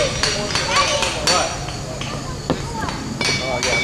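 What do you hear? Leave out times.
Distant voices of children and adults carrying across an open rock field.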